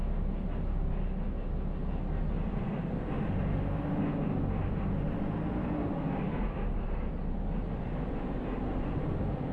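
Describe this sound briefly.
City bus driving along a street, heard from the driver's cab: steady engine and road rumble with occasional rattles.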